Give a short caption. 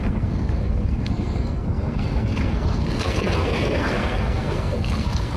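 Wind rumbling on the microphone over water lapping.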